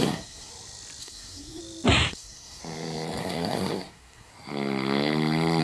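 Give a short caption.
A man snoring in three long, wavering snores.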